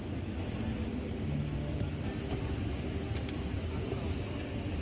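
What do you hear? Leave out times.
Schneider SE-60 escalator running: a steady low drone from the drive and the moving steps, with a few faint clicks.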